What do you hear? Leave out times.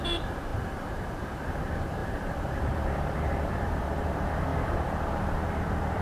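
Yamaha MT-15's single-cylinder engine running in sixth gear at about 55–65 km/h under wind and road noise.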